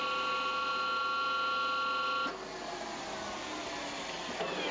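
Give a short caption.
Luxcut Z460B centre lathe's geared headstock and spindle spinning up with a rising gear whine.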